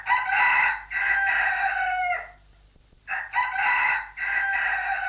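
Rooster crowing twice, each crow about two seconds long and ending in a falling note.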